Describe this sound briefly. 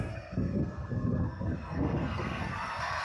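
Traffic passing on a wet road.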